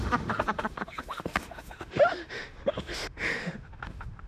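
Box of butane lighters burning, crackling with repeated sharp pops as individual lighters burst, and a couple of short hissing bursts around three seconds in. A brief bending vocal sound, like a laugh or yelp, comes about two seconds in.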